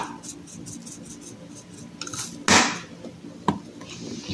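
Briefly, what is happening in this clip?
Dried oregano being shaken out of a spice shaker bottle over a glass bowl: a run of quick light ticks, broken by a few sharp knocks.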